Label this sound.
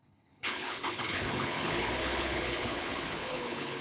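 car engine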